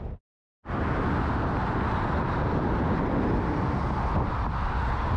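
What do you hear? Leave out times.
Steady road traffic on a city street, cars and vans passing close by, with wind on the microphone from riding a bicycle alongside them.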